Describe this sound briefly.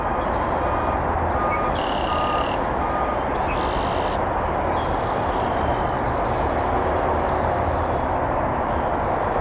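Steady outdoor rumble and hiss, like distant traffic.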